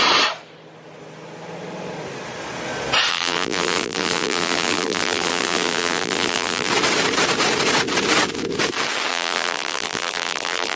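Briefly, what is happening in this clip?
Diesel-driven portable air compressor with a Cummins engine, running with loud hissing noise.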